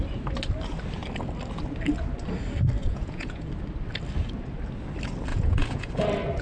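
A man chewing mouthfuls of rice and silver carp close to the microphone, with scattered small wet clicks and smacks.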